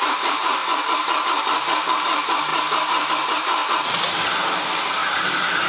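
Volvo red block four-cylinder engine being cranked on the starter with a steady rhythmic beat for about four and a half seconds after sitting, then catching and settling into running.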